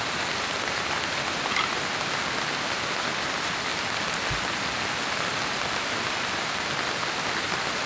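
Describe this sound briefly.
Heavy rain falling steadily in a downpour.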